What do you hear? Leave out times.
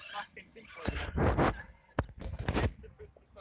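Radio-controlled monster truck running through a muddy puddle.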